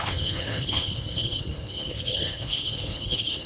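Insects chirring steadily in the background, a continuous high-pitched drone with a faint pulsing trill beneath it. There is a brief rustle just after the start.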